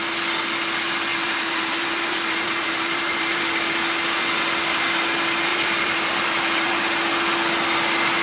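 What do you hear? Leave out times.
Iseki combine harvester running in a rice field: a steady engine and machinery hum with one constant whine over a dense mechanical noise.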